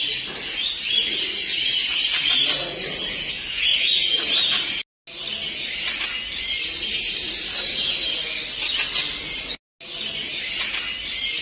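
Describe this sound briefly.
Birds chirping in a continuous, busy chatter of high calls.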